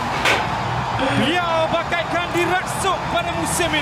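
Football match broadcast commentary: a commentator's voice talking over the goal replay, with one sharp knock about half a second in.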